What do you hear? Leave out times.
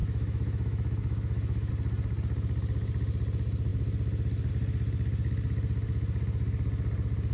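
An engine running steadily, a low, even drone.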